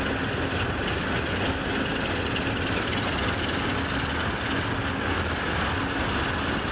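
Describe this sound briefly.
Horn of a Romanian 060-DA diesel-electric locomotive sounding three blasts.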